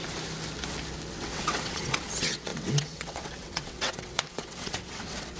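Newspaper packing and plastic bags rustling and crinkling as they are handled, with irregular sharp crackles.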